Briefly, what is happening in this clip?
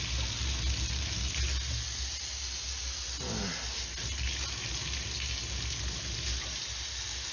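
Water running steadily from a bath tap into the tub, a continuous hiss; the water is not coming out hot.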